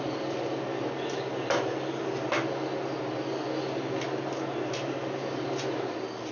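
A machine running nearby with a loud, steady low hum that eases off near the end. Two sharp knocks sound a little under a second apart, about two seconds in.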